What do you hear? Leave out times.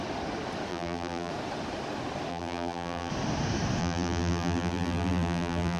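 Niagara Falls.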